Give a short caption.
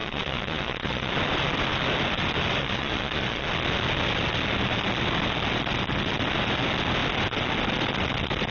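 Ducati 888 racing motorcycle's V-twin engine at race speed, heard from a camera mounted on the bike under loud, steady wind rush on the microphone.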